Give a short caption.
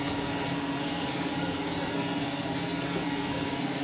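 Wanhao Duplicator 4 3D printer running, its stepper motors giving a steady whine of several tones.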